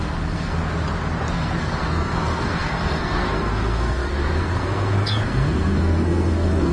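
Bass boat's outboard motor running at low speed, a steady low drone that grows louder and rises in pitch about five seconds in. A short high chirp comes about five seconds in, and a sharp click near the end.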